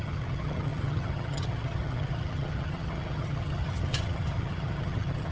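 A steady low rumble, with two faint clicks about one and a half and three and a half seconds in.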